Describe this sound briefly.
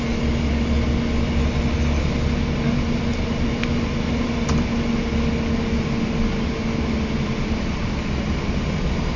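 Cummins ISL inline-six diesel of a 2008 Gillig Phantom transit bus running under way, heard from inside the bus as a steady drone with road noise.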